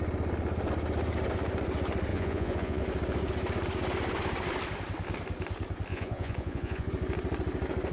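Small motorcycle engine running at a steady throttle while riding, its rapid firing pulses easing off briefly a little past halfway and then picking up again.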